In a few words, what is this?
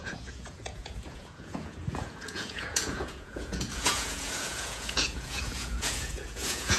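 plastic bag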